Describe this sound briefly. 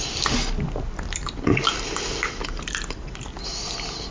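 Close-miked chewing of a mouthful of lasagna, with scattered sharp clicks and scrapes of a metal fork against an aluminium foil pan.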